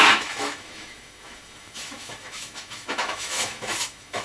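Kit parts being handled: a short sharp rustle of the plastic bag of screws, nuts and washers just after the start, then faint rustling of packaging and a small click about four seconds in.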